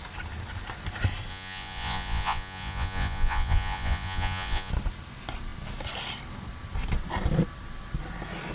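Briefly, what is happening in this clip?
Close-miked scratching, tapping and fiddling with small objects: irregular clicks, taps and scrapes.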